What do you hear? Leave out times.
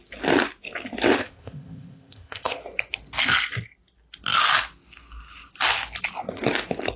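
Close-miked biting and chewing of candies and jelly sweets: a long run of sharp, crunchy bites, some quickly repeated, with longer stretches of chewing in between.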